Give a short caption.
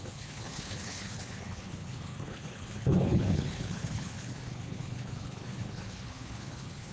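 Steady engine and road hum from inside a moving car.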